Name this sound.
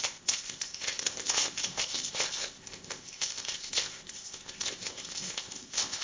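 foil wrapper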